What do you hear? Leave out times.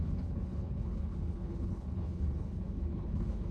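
The five-cylinder diesel engine of a Scania N230UD double-decker bus, heard from the upper deck while the bus drives along.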